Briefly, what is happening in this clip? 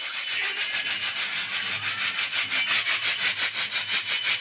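Aluminium stovetop pressure cooker letting off steam past its whistle weight.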